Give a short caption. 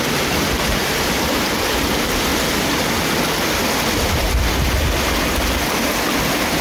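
Shallow river rushing steadily over rocks and small rapids, with a few short low thumps of wind hitting the microphone.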